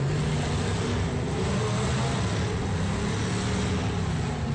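Loud, continuous engine noise from demolition derby cars running and revving in the arena, several engines at once.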